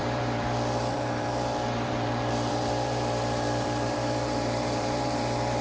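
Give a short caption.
Little Wonder Optimax walk-behind wheeled blower's gas engine running steadily at one speed, with the even rush of air from its fan.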